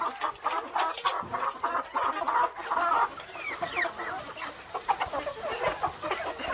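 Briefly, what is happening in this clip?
Rooster crowing.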